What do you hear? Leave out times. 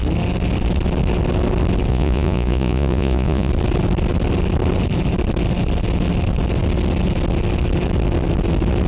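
Electric motor and propeller of an FPV model aircraft in flight, droning steadily over a heavy rush of wind.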